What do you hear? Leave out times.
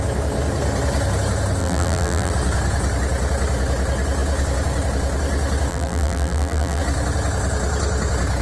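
A 1986 Cummins small-cam NH/NT 855 six-cylinder diesel, 14 litres, running steadily at idle on a test stand during its test run.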